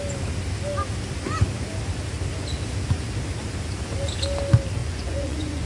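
A volleyball is struck three times in a rally: sharp slaps about a second and a half apart, the last the loudest. A steady low rumble runs underneath, along with short, arched, call-like tones.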